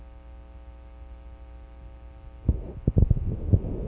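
Steady electrical mains hum from the recording setup. From about two and a half seconds in, a series of irregular low thumps and knocks comes in over it.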